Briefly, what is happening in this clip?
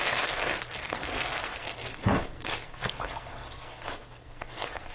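A thin plastic bag crinkling as it is worked off a lathe chuck.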